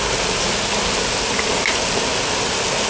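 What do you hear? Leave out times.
Food sizzling steadily in a cast-iron Dutch oven over the fire, with a few short knocks and clicks.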